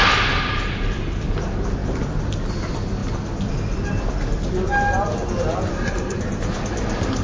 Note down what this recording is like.
in a quiet courtyard behind maribor's main square, workers install platforms and seating inside a large tent